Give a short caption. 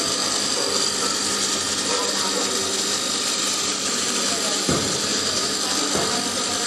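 Floating fish feed extruder machine running steadily.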